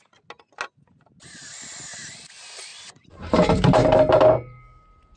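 Cordless drill-driver running hard for a little over a second, driving a 75 mm self-drilling screw through a pine board into the steel square-tube frame, with the motor tone dying away as the trigger is released. A few light clicks and a soft scraping hiss come before it.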